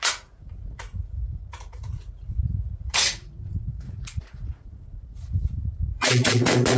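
SDS Imports Tokarev TT12 semi-automatic 12-gauge shotgun firing Winchester 1200 fps shells. There are single shots a few seconds apart, then a rapid string of shots about six seconds in.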